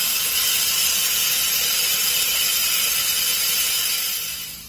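Instant Pot pressure cooker's steam release valve venting in a quick release after pressure cooking: a loud, steady hiss of escaping steam that dies away near the end.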